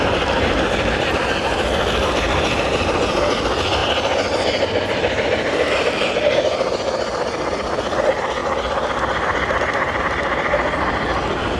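LGB garden-scale (1:22.5) model train, a small steam locomotive hauling coaches, running along the layout's track with a steady mechanical running sound.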